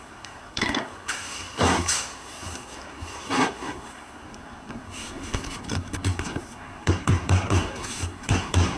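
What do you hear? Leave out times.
Small hammer tapping thin nails into the side of a wooden box frame to fix its panel: scattered single taps.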